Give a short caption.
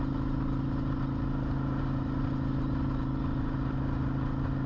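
A Honda Shadow motorcycle's V-twin engine running steadily at cruising speed, heard from the rider's seat with wind rumble.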